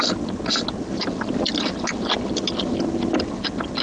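A person chewing a mouthful of food close to the microphone: faint, irregular mouth clicks, a few each second.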